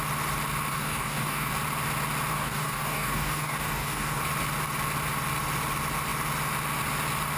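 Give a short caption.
Open-cockpit biplane's engine and propeller running steadily at climb power through lift-off and the climb-out, with wind rushing over the outside-mounted camera.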